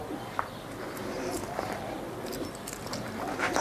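Domestic pigeons cooing faintly.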